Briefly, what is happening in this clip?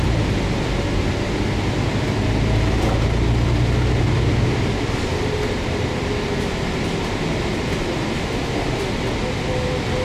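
Volvo B9TL double-decker bus's diesel engine heard from inside the cabin.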